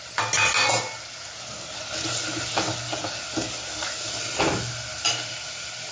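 Ground spices frying in hot oil in a steel pressure cooker, stirred with a silicone spatula: a faint sizzle with a few short scrapes and knocks of the spatula against the pot, the loudest about half a second in.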